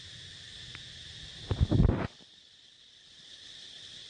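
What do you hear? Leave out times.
Steady high-pitched insect chorus droning throughout.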